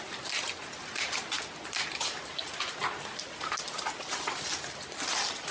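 Hand pruning shears snipping leaves and stem ends off rose cuttings: a series of short, sharp snips about a second apart.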